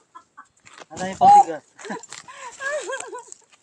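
Chickens clucking close by: a loud call about a second in, then a run of shorter clucks.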